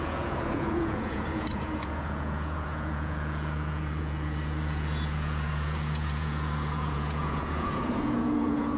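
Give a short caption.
Highway traffic running past, with heavy vehicles' engines droning.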